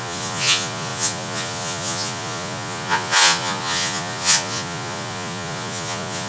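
A floppy disk drive's door latch clicks open and a disk is pulled out, the sharpest click about three seconds in, with a few lighter clicks and rustles around it. A steady low hum from the running computer underlies it.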